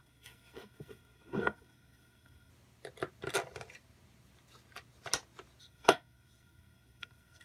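Small metal air-engine parts being handled and fitted together by hand on a workbench: irregular clicks, taps and short scraping rubs, with one sharper, louder click about six seconds in.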